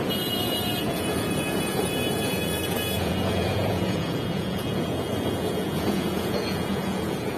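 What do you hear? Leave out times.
Steady running noise inside a moving Kolkata tram car, mixed with street traffic through its open windows.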